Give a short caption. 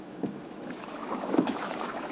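Canoe paddling.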